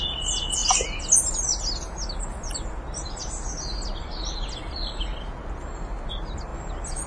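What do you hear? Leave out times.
Saffron finch singing: two long bouts of rapid, high chirping notes.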